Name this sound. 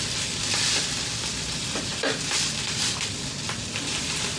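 frying rice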